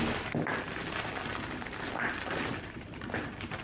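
Plastic produce bags crinkling as baby carrots are taken out and set down on a cutting board, with a few sharp taps scattered through the rustling.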